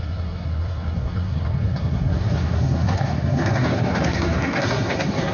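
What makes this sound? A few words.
train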